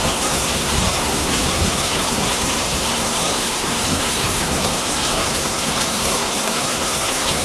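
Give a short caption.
Steady rain hissing, with two rolls of thunder.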